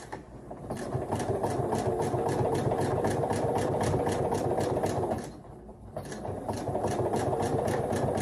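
Domestic sewing machine running at a fast, even stitch rate while free-motion quilting. It stops briefly a little before five and a half seconds in, then starts stitching again.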